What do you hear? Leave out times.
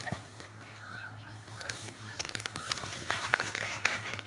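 Chickens in a wire-mesh run making short calls, with scuffling and quick knocks of feet on the dirt floor. Underneath is a steady low hum.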